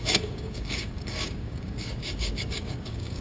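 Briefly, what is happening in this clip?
Sandpaper rubbing on a metal brake part by hand, in bursts of short quick strokes.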